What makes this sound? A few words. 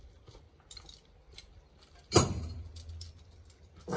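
chain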